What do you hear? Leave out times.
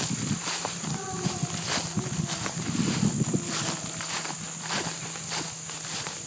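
Footsteps through dry pasture grass.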